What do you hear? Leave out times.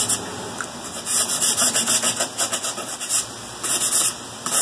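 Fingers rubbing and smudging charcoal across sketchbook paper to blend it: faint rubbing in clusters of short, irregular strokes with brief pauses.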